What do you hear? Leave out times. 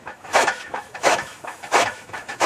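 Hand-cranked chaff cutter chopping green fodder.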